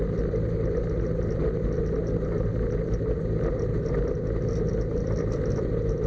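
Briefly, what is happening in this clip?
Kolb Mark III ultralight's engine and propeller running steadily as the aircraft taxis, heard close up from the wing.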